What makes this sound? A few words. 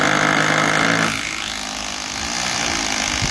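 drill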